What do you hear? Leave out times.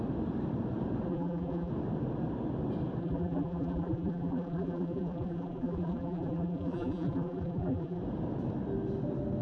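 SBST C951 (Bombardier Movia) Downtown Line metro train running through a tunnel, heard from inside the front car: a steady, dense rumble of wheels and running gear.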